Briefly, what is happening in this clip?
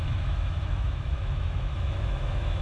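Mk1 Ford Focus 1.8 driving along at a steady speed: engine, tyre and road noise heard as a steady low rumble, picked up by a camera mounted low on the outside of the car.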